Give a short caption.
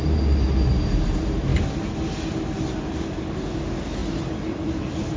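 Rumble of an 81-726.1 "Baltiets" metro train heard from inside the car as it slows along the platform to stop at a station.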